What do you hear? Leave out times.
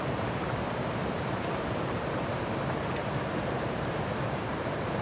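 Mountain brook rushing and splashing over rocks, a steady, even rush of water.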